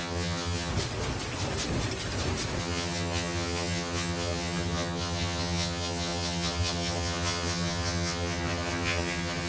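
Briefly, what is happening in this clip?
Sipma Z224 pick-up baler working, its pickup tines lifting straw into the machine, with a fast, regular mechanical clatter over the steady drone of the tractor pulling it.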